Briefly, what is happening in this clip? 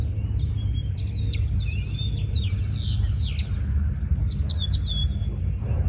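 Eastern chipmunk chirping.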